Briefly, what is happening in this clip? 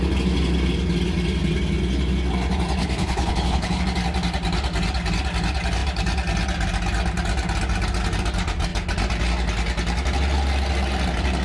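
A 1954 Ford F100 restomod's stroked 557-cubic-inch Ford big-block V8 running through Hooker headers and a custom 3-inch exhaust with a deep, steady exhaust note.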